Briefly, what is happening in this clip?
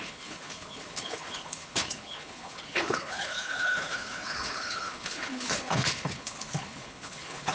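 Domestic fowl clucking, with a small bird chirping in a long series of short high notes and a few sharp knocks.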